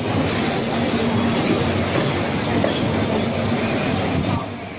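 Suburban electric local train (EMU) running directly beneath, its steel wheels rumbling over the rails with a faint, intermittent high squeal. The sound eases off near the end as the train draws past.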